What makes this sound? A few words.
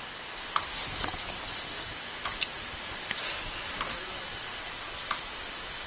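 computer mouse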